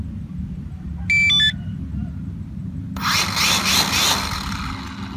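A Devo 7E transmitter gives a short stepped beep about a second in. About two seconds later the Syma X5C quadcopter's small motors spin its propellers with a fluttering whir as it binds, fading out after a second or so.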